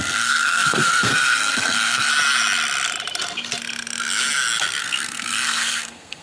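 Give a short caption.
Delkim TX-I carp bite alarm sounding a continuous run tone while the reel's drag screams as a running carp pulls line off the spool. There are several knocks from the rod pod and rod being handled.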